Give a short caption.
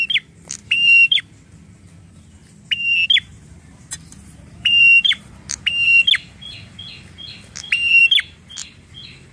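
Tailorbird (prenjak) calling loudly.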